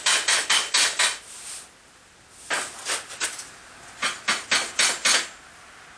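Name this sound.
hammer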